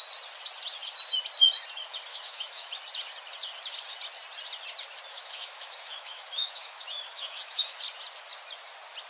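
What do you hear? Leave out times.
American goldfinch singing: long runs of rapid, high twittering notes.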